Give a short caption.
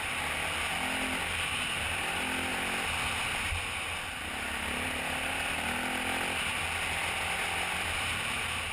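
Off-road motorcycle engine being ridden along a dirt trail, revving up and dropping back again and again as the rider works the throttle and gears, over a steady rushing hiss.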